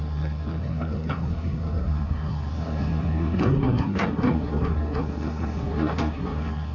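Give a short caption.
Diesel engine of an XCMG XE265CT excavator running at a steady note.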